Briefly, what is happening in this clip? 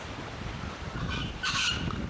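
Wind rumbling on the microphone, with a bird giving short calls.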